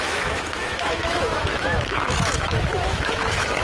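Outdoor ice hockey in play: skate blades scraping the ice in short rushes and a few sharp clicks of sticks on the puck, with spectators chattering indistinctly and a low rumble of wind on the microphone.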